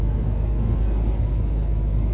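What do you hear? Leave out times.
Heavy truck's diesel engine and road noise heard inside the cab while driving: a steady low drone with scattered light clicks and rattles.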